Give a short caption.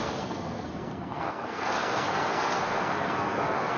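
Small waves washing up onto a sandy beach.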